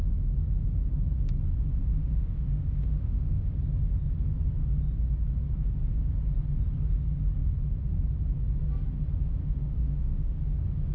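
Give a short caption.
A car driving, with a steady low rumble of engine and tyres on the road.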